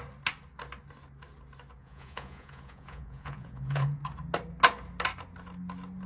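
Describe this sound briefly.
Small screwdriver clicking and tapping on the screw terminals of an alarm control panel as wires are fastened: sharp, irregular clicks, some in quick runs of several, over a low background hum.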